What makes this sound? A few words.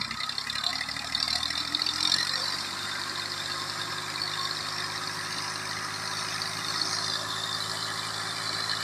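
tractor engine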